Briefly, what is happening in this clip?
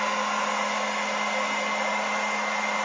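Mobile BGA rework station running with its heater blower and cooling fan on, making a steady hair-dryer-like blowing with a constant low hum.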